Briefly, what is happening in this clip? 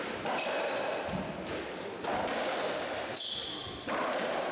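Racketball rally on a squash court.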